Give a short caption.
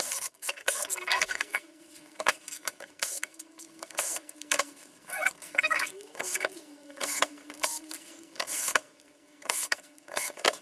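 Irregular clicking and clattering of metal parts, screws and tools being handled and fitted while a cordless impact wrench's housing is put back together, with a few brief pauses.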